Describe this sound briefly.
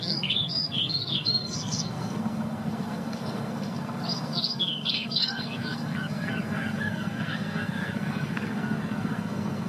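Birds chirping in short bursts over a steady low hum.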